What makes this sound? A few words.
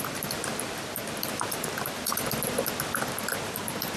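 keyboard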